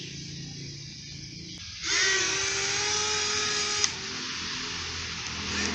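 Small quadcopter motors on a homemade RC boat running, driving its propeller. About two seconds in the motor whine gets louder, holds for two seconds, then cuts off sharply, leaving a lower steady hum.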